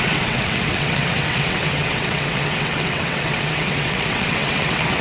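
2012 Chevy Traverse's 3.6-litre V6 idling steadily with the air conditioning switched on.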